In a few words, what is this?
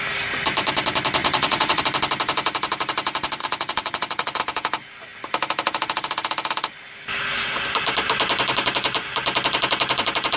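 power tool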